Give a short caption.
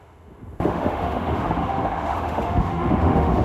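Wind buffeting the microphone on a kayak out on the water, with water splashing around the boat.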